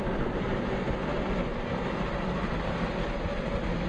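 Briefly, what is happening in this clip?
Bombardier TVR guided rubber-tyred tram running along the street, mixed with road traffic.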